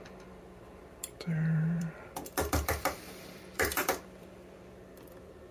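Two quick runs of light, sharp clicks, about a second apart: steel tweezers and small pins from a TESA T80 dimple lock tapping as the pins are set down in a wooden pinning tray.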